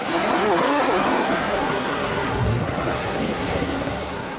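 Rough sea: waves surging and wind rushing, fading in at the start, with a heavier low surge just under three seconds in, then slowly dying away.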